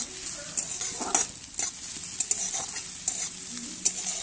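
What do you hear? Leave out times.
Sliced onions and dried red chillies sizzling in hot oil in a metal kadai, being fried toward brown, while a metal spatula stirs and scrapes against the pan with sharp clicks every so often.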